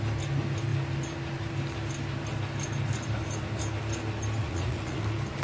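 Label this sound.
machine hum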